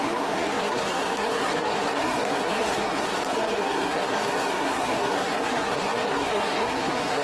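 TIG welding arc laying a stitch weld on steel plate: a faint, steady hiss with a faint steady hum under it.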